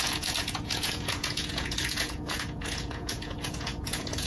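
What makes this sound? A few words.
plastic wrapper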